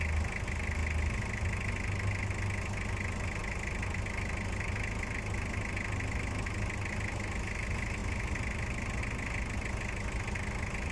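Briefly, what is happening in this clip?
Toyota 2L four-cylinder diesel engine idling steadily with its diesel clatter, heard from inside the van's cab. It is running warm at normal temperature after a top overhaul with a replacement cylinder head.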